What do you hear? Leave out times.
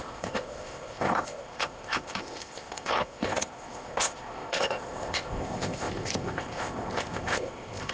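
Wooden boards and plywood pieces handled on a workbench: irregular sharp knocks and clicks as pieces are moved, picked up and set down.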